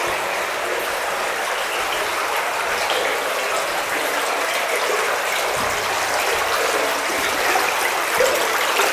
Neufchef, France - Walking in the mine
Longly walking in the underground iron mine, along a stream. Water is going into a flooded area. This stroll is intended to show how the atmosphere is into the mine.